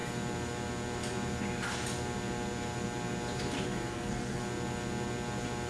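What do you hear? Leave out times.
Steady electrical mains hum with many overtones from a BlackHawk power supply cabinet, running while under a 6,000-volt output surge test, with a few faint clicks.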